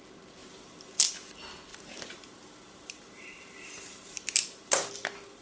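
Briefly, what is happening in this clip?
Clear plastic shrink wrap crinkling and tearing as it is peeled off a smartphone box, in scattered rustles and sharp snaps.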